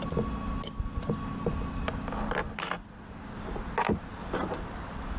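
Metal clinks and taps of a combination wrench snugging the cap bolts on a cast-iron Ford steering box, with two louder metal knocks, about two and three and a half seconds in, as the housing is turned over on the table.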